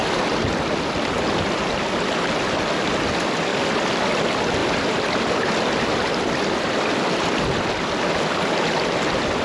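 Shallow, rocky hill stream rushing over stones in a steady flow of water. The sound cuts off suddenly near the end.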